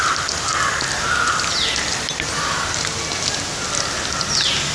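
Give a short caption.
Crows cawing.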